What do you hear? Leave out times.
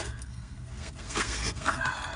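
Dense foam packing being pulled out from around a water filter canister, rubbing and scraping against the canister and the compartment edges in irregular strokes.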